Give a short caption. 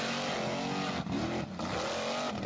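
Car engine held at high revs through a long burnout, the revs rising and falling again and again, with the rear tyres spinning and squealing on concrete.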